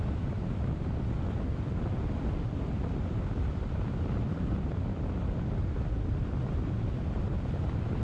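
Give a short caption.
Steady wind and tyre-on-road noise from a car driving along at speed, a constant low rumble with no separate engine note or other events standing out.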